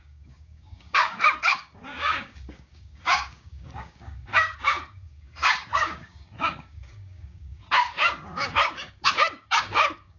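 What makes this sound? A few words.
dog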